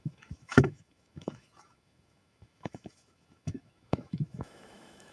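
Handling noise close to the microphone: scattered short rustles and small knocks as the angler moves among dry reed stems, the loudest about a second in. Near the end it gives way to a steady faint hiss.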